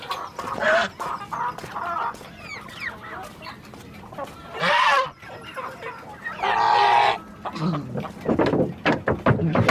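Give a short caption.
Farmyard animal sounds: chickens clucking, with several short louder calls from a goat or fowl spread through the scene.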